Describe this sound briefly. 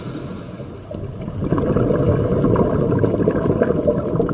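Scuba diver breathing underwater through a regulator.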